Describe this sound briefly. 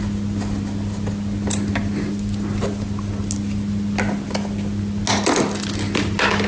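Small clicks and handling noises from screws and washers being taken out of a plastic unicycle saddle bumper with a hex key.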